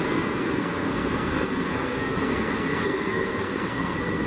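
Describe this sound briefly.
New York City subway train rumbling through the station on steel rails, a steady loud rolling noise with a whine that slowly falls in pitch as the train slows.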